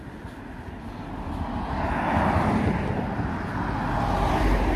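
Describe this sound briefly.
Road traffic going by close at hand.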